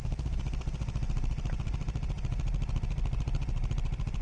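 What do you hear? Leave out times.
Husqvarna Vitpilen 701's single-cylinder engine running through a Shark SRC 4 slip-on exhaust while riding at low speed.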